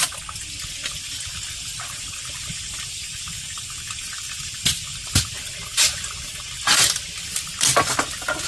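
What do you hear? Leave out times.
A machete striking and shaving a thin bamboo stick.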